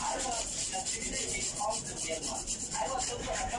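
Nail file rasping across toenails in quick, repeated back-and-forth strokes.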